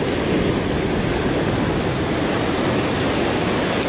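Ocean surf washing up a sandy beach: a steady, even rush of breaking waves and foam.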